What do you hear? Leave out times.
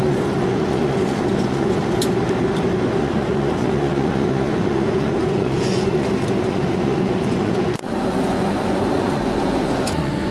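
Steady drone of an airliner cabin in flight.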